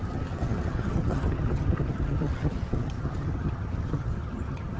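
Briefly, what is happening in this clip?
Wind buffeting the microphone through an open car window while driving, over steady road noise, gusting unevenly.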